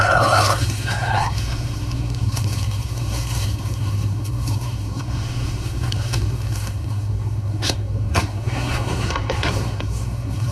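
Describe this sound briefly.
Newborn Pomeranian puppies squealing.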